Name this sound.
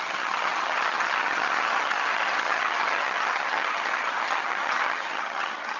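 audience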